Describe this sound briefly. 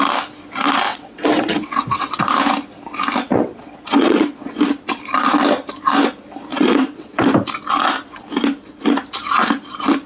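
Hard, crunchy ice being bitten and chewed close to the microphone.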